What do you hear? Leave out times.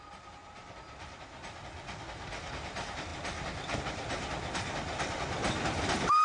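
Small steam tank locomotive sounding its steam whistle.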